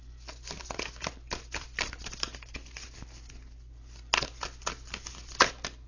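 Round tarot cards being shuffled and spread out on a table: a run of quick papery rustles and light card-on-card snaps, sparser in the middle and busier again in the last second and a half, over a steady low hum.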